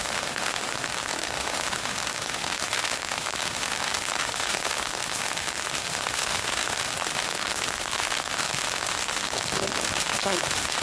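Steady rain, a dense hiss with many small drops ticking close by.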